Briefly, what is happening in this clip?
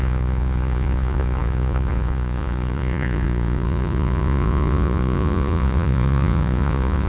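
Honda Pop 110i's small single-cylinder four-stroke engine running steadily as the motorcycle rides uphill, heard from the rider's camera.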